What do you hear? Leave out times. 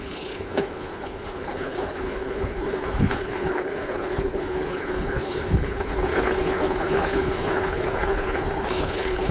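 Riding a bicycle: wind on the microphone and tyres rolling on a concrete road, with a steady hum and a few short knocks.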